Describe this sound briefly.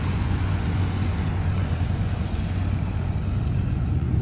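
Massey Ferguson 9500 tractor's diesel engine running steadily under load as it pulls a loaded grain trolley through a wet paddy field.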